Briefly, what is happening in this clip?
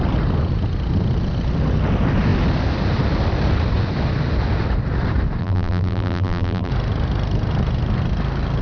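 Go-kart engine running hard at racing speed, heard close up from the kart itself.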